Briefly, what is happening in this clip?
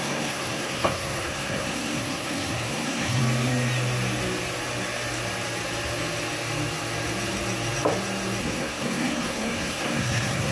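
A small power tool running steadily, its pitch shifting as it works, with a few sharp clicks.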